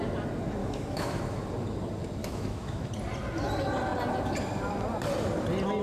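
Badminton rackets striking shuttlecocks in rallies on nearby courts: a few sharp cracks a second or more apart, under people chatting in a large hall.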